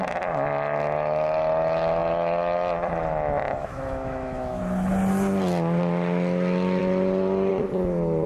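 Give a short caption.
Honda FL5 Civic Type R's turbocharged 2.0-litre four-cylinder through a catless downpipe and valved cat-back exhaust with the valves open. It is blipped from idle several times.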